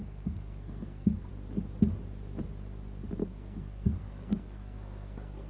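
Soft, irregular thumps of a carved seal being dabbed into a pot of red seal paste to ink it, over a steady low electrical hum.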